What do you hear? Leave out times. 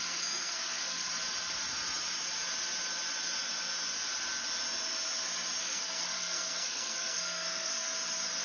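Triumph 900 Premium horizontal band sawmill running, its band blade sawing through a log as the saw head travels along the rail: a steady loud hiss over a constant machine hum.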